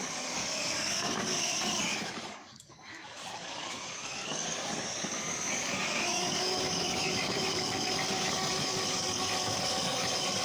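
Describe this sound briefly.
Battery-powered ride-on toy car driving.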